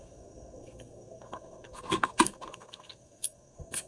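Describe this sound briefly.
Slime being handled against thin clear plastic.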